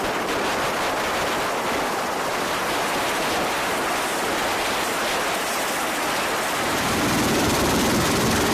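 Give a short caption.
Steady rushing noise of aircraft running on a ship's flight deck.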